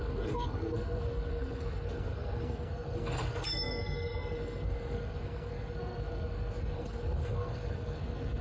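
Monorail car running along its elevated guideway, heard from inside the car: a steady low rumble with a constant hum. About three seconds in there is one sharp click followed by a short ringing tone.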